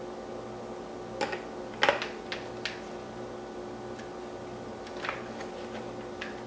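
Light plastic clicks and taps, a few scattered over several seconds, as clear plastic accessory pieces are handled and fitted together, over a steady low electrical hum.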